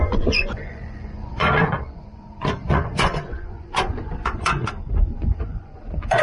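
Water poured from a plastic jug into a stainless-steel kettle, then the ignition knob of a Nurgaz portable gas cartridge stove turned, giving a run of sharp clicks about two to four and a half seconds in.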